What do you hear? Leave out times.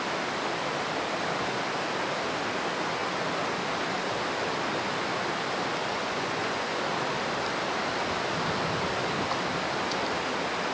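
Very heavy rain pouring down steadily, an even hiss without let-up.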